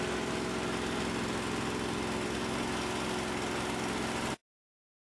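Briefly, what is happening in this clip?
A water-hauling truck's engine and pump run steadily while water is pumped through hoses into an underground cistern.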